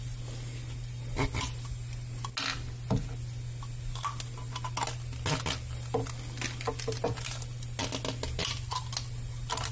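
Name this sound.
wrench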